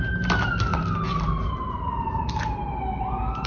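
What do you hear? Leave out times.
Emergency-vehicle siren in a slow wail: each cycle rises quickly, holds briefly.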